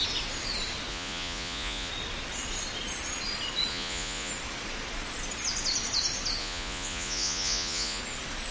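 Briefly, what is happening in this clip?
Small birds chirping and twittering.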